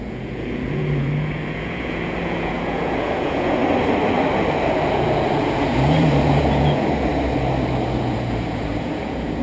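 A car drives past on the road: the tyre noise and low engine hum swell to a peak about five and a half to six and a half seconds in, then ease off.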